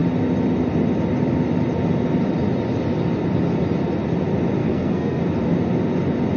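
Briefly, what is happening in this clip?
Airbus A320 cabin noise in flight: a steady rush of jet engines and airflow heard from a window seat over the wing, with a low hum that fades and returns.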